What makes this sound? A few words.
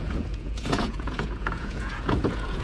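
folding chair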